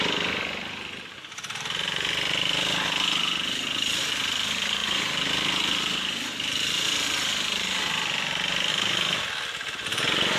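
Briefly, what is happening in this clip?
Small petrol engine of an off-road motor scooter, approaching at speed.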